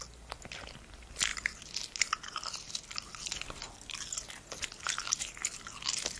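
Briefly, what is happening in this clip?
Close-miked mouth sounds of a person chewing and biting soft wurstel (frankfurter sausage), a continuous run of irregular moist clicks and smacks with a few louder bites.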